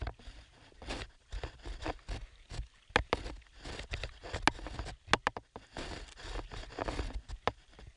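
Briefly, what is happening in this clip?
Paddle strokes from a Decathlon Itiwit 1 inflatable kayak: the aluminium double-bladed paddle splashing and dripping in the water, with frequent small knocks and clicks, over a continuous low rumble.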